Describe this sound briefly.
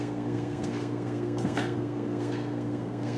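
Steady low electrical hum of room equipment.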